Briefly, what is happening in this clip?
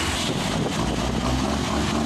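Heavy diesel tractor-trailer trucks running as they pull away and drive past.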